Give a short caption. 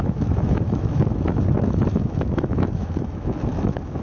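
Aprilia Pegaso 650 Strada's single-cylinder engine running as the motorcycle rides along, mixed with wind buffeting the microphone.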